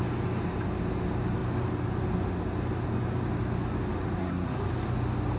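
Steady low engine drone and hum of a river cruise boat, running at a constant speed.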